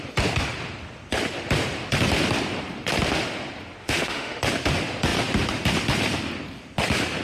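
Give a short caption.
Rapid, sustained gunfire from blank-firing WWII-style rifles and automatic weapons.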